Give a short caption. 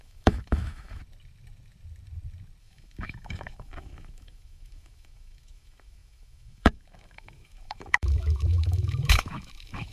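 Water sounds picked up by an underwater camera.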